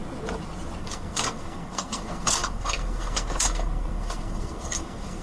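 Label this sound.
clicks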